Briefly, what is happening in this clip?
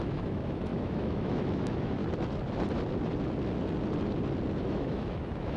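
Wind rushing over an outside-mounted microphone on a moving pickup truck, with steady road and tyre noise from the truck and its boat trailer crossing a plank-decked bridge. A few faint clicks are scattered through it.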